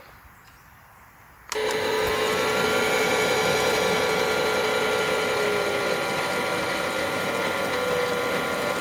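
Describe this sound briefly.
Toy washing machine running its wash cycle with water in the drum: a steady whirring with a hum that stops suddenly.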